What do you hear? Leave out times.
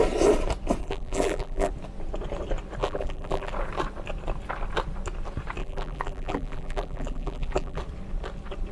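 Close-miked eating.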